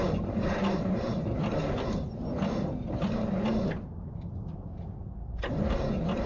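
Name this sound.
engine starter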